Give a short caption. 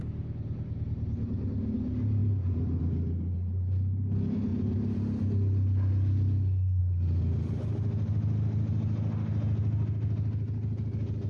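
Ford Focus 1.6 Zetec SE (FYDB) 16-valve four-cylinder petrol engine running at idle.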